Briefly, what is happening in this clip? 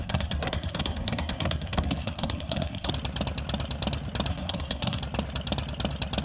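A Harley-Davidson Milwaukee-Eight 114 V-twin with a Stage III kit idles through Vance & Hines Twin Slash slip-on mufflers.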